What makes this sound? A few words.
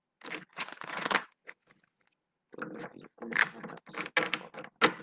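playing cards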